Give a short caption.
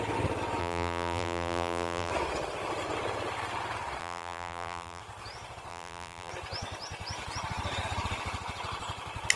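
A motor scooter's small engine running as it rides slowly along, with a steady engine pulse.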